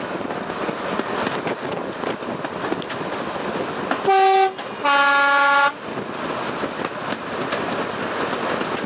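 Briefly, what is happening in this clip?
Class 108 diesel multiple unit running along the track with a steady rumble and rattle.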